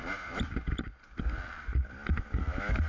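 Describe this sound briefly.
Dirt bike engine ridden hard over rough trail, revving up and down as the throttle opens and closes, with many knocks and clatters from the bumpy ground and short dips where the throttle is rolled off.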